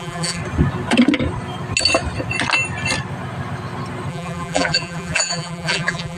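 Steel parts of a hydraulic breaker and hand tools clinking and tapping against each other and the steel workbench as they are handled: a scattering of short metallic clinks, some with a brief ringing tone, over a steady low hum.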